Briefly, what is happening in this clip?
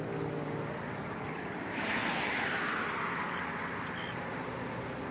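Road traffic passing.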